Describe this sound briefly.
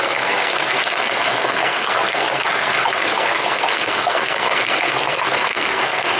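A small woodland stream running over and between mossy rocks into a shallow pool: a steady rush of bubbling, splashing water, dotted with small splashes.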